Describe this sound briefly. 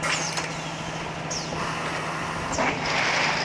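Automatic balloon printing machine running with a steady motor hum.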